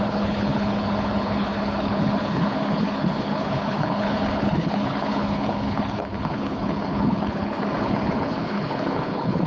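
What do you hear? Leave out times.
Chevrolet Silverado pickup's 5.3-litre V8 running steadily at idle, with wind noise on the microphone.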